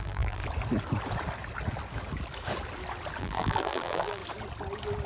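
Water splashing and gurgling at the surface of a fish pond, in an uneven patter with a louder cluster of splashes about three and a half seconds in.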